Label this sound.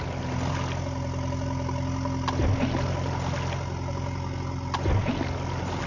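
engine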